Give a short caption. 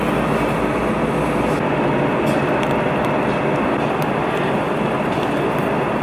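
Steady industrial machinery rumble with a hiss over it and a faint hum.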